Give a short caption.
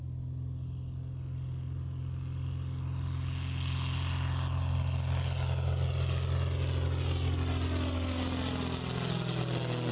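Cessna O-1 Bird Dog's six-cylinder Continental O-470 engine and propeller at take-off power as the plane climbs out and flies overhead.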